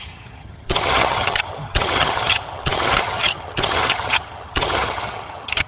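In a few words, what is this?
rifle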